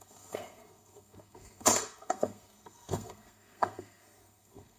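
Battery case of an AN/PRC-10 manpack radio being worked loose and pulled off the radio set: a string of sharp knocks and clicks, the loudest about two seconds in.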